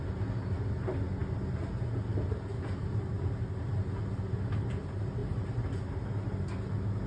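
Fisher & Paykel ED55NZ clothes dryer running: a steady low hum from the motor and turning drum, with a faint light click every second or two.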